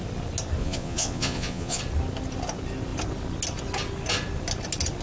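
Ratcheting wrench clicking in short irregular runs as it is swung back and forth, turning a thread tap in a freshly tapped bolt hole in an engine. A steady low hum runs underneath.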